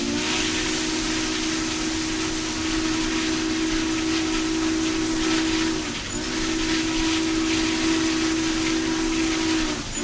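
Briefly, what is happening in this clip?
HO scale model steam locomotive's sound-system chime whistle blowing.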